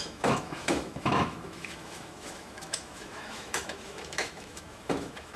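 Ratchet wrench with a hex-bit socket turning out the 8 mm Allen bolts at the foot of a scooter's front fork leg: about ten sharp metallic clicks and clinks, irregularly spaced.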